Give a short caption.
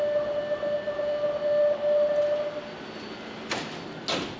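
Metro train door-closing warning.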